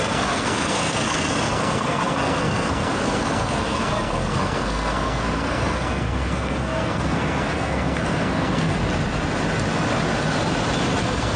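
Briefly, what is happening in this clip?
Traffic on a city street.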